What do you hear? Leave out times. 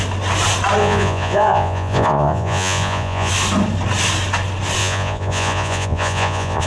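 Broom sweeping loose debris across the steel floor of a truck's cargo bed.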